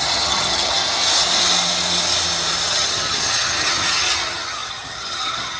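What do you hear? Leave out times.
Handheld electric circular saw cutting through a wooden board, running steadily under load.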